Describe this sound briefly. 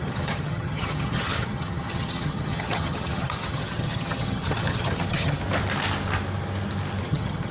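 Handling noise of folded paper pieces being moved about: scattered faint clicks and crackles over a steady low hum.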